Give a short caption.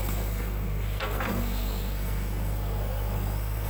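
Hydraulic excavator heard from its cab: the diesel engine runs steadily under load while the hydraulics whine, rising and falling in pitch as the boom and bucket move, with a few sharp knocks and clanks from the bucket and linkage as it scrapes out a muddy ditch.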